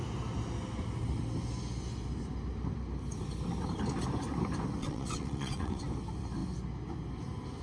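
Kobelco hydraulic excavator's diesel engine running steadily at work, with scattered clicks and knocks of stones and soil as the bucket digs, most of them in the middle of the stretch and a few near the end.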